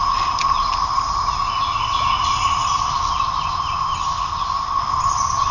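Chorus of cicadas: a steady, unbroken high drone.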